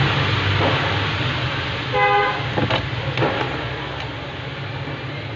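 Sharp clicks and taps of a phone frame and small hand tool being handled on a workbench, over a steady low hum. A short horn-like honk sounds about one and a half seconds in.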